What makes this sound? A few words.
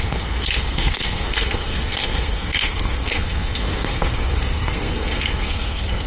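pepper grinder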